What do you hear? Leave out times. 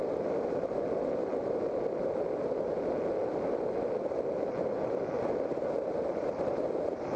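Steady, even rush of airflow with the drone of the electric motor and propeller of an RC FPV plane in flight, heard through the onboard camera's microphone and strongest in a low-mid band.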